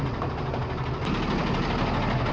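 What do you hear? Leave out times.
Motor vehicle driving, with a steady low engine and road rumble.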